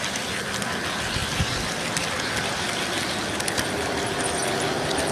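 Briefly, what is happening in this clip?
G scale model train running along its track: a steady mechanical running noise with scattered sharp clicks.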